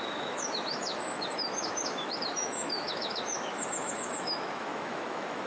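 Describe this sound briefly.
Steady rush of a mountain stream's flowing water.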